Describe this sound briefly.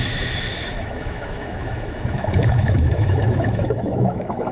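Scuba diver breathing through a regulator underwater: a short hiss on each inhalation.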